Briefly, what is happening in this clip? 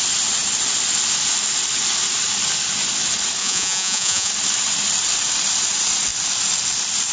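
Several wire-feed (MIG) welding torches on an automatic rack-beam welding machine arc-welding at the same time.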